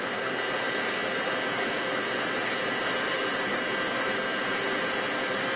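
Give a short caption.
Handheld electric heat gun running steadily, its fan blowing with a rush of air and a steady whine, as it shrinks heat-shrink tubing over wire leads.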